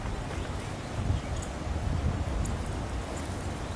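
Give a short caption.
Outdoor background noise on a handheld camcorder: a steady low rumble.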